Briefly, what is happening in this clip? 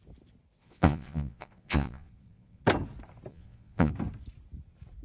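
A long iron bar striking and prying the weathered wooden boards of an old animal pen as it is knocked apart.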